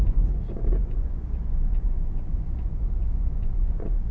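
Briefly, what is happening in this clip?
A truck's engine is running low as the truck rolls to a stop.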